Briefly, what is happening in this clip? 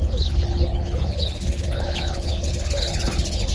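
Many birds calling at once: a dense run of short, overlapping low calls with higher chirps above them, over a faint steady hum.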